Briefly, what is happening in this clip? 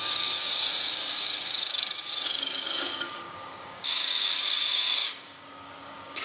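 A steel turning tool, likely a parting tool, cutting a tenon into a spindle blank spinning on a wood lathe: a hissing scrape of wood being cut, in several bursts with short pauses between them.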